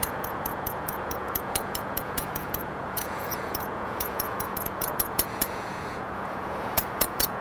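Light metallic clicks and scrapes of a fork and spoon, several a second, as garlic is scraped off the spoon and spread over pizza dough, over a steady low hum.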